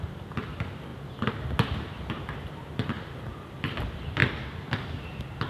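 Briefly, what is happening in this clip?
Scattered, irregular sharp taps and knocks over a steady low outdoor background rumble.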